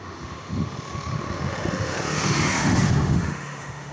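A vehicle passing on the road, swelling and fading about two to three seconds in, over rumbling wind noise on the microphone.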